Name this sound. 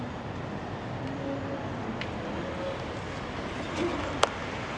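traffic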